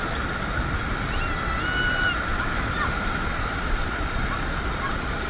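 Wind buffeting the microphone over the steady wash of ocean surf. A few faint, short high calls come through about one and a half seconds in.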